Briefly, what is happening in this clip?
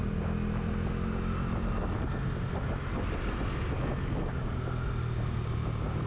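Motorcycle engine running under way, its pitch rising and falling as the rider works the throttle, over a steady rush of wind and road noise.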